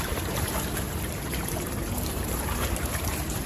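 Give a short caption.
Small bay waves lapping and splashing, over a steady low rumble.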